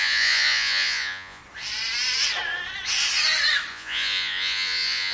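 Cats yowling in a fight: four long, wavering yowls one after another, the last ending just before the end.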